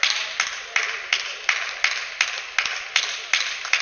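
One person clapping steadily and close by, sharp even claps at about three a second.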